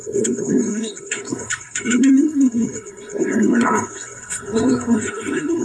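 Gubbara (Gobara) pigeons cooing: a series of low, rolling coos, about one every second.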